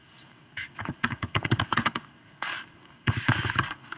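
Computer keyboard keys clicking as a short command is typed, in quick runs of keystrokes with brief pauses between them.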